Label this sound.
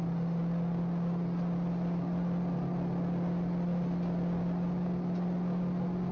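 boat engine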